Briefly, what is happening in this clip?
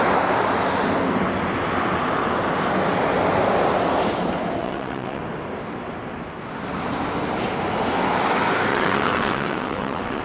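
Cessna 337 Super Skymaster's front and rear twin piston engines and propellers at takeoff power, a loud, steady engine drone through the takeoff roll and climb-out.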